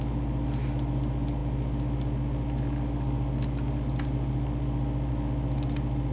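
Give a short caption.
Scattered computer keyboard and mouse clicks, irregular and spaced out, over a steady low hum.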